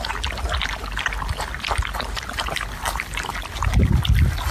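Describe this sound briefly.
A litter of golden retriever puppies lapping and slurping wet food from a stainless steel ring feeder: a dense, irregular run of small wet licks and smacks.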